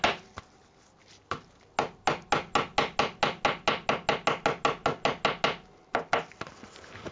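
Small hammer rapidly tapping steam jointing paper against the edge of a Stuart P10 cylinder block, cutting out a cylinder gasket. Light, even taps about five a second, in two runs with a pause of over a second between them, then a single tap and faint rustling of the paper near the end.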